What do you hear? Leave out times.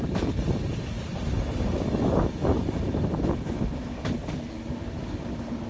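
Passenger train heard from on board while moving: a continuous rumble of wheels on the track, with irregular clicks as the wheels pass over rail joints.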